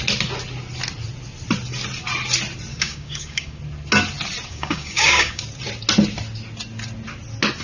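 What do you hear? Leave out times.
Wooden spatula scraping and knocking in a stainless steel pan as cooked shrimp are scooped out into a bowl.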